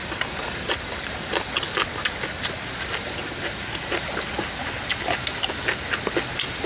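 A person chewing and smacking food close to the microphone: irregular sharp clicks and smacks, one markedly louder about two-thirds of the way through, over a steady faint high hiss.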